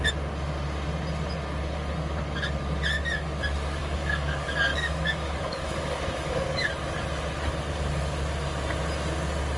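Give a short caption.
CAT D5K XL crawler bulldozer's diesel engine running steadily under load as the machine pushes soil.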